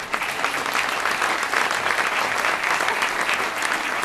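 Audience applauding, a dense patter of many hands clapping that swells just after the start and eases off slightly near the end.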